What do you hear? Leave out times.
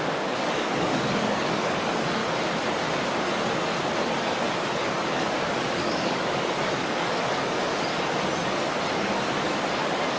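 Rainforest ambience: a steady, even hiss with a few faint, short, high chirps scattered through it.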